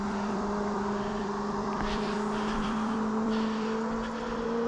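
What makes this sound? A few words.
engine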